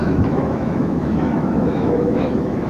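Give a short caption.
Steady background noise inside a large glasshouse, with faint indistinct voices; no distinct sound event stands out.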